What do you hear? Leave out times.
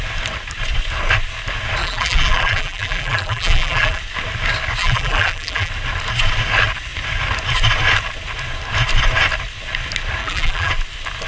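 Skis sliding over a snowy track, with irregular sharp clicks and knocks scattered throughout, over a low wind rumble on the microphone.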